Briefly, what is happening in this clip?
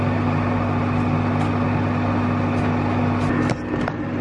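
Microwave oven reheating a bento. First come knocks and clatter as the food is put in and the door shut.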